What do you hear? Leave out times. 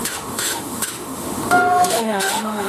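Metal ladle scraping and knocking against a steel wok as fried rice with diced vegetables is stir-fried, with the oil sizzling underneath.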